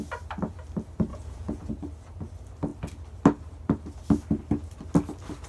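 Dry-erase markers writing on small whiteboards: an irregular run of short, quick marker strokes, several a second, some with a brief squeak.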